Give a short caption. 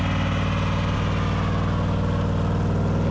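GMC Sierra pickup's engine held at high revs through a burnout, running steadily and loudly.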